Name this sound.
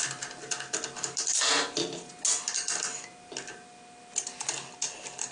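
hand tools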